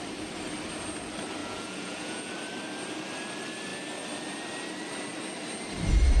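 Jet engine whine rising slowly in pitch over a steady rushing noise, then a loud deep rumble coming in about six seconds in.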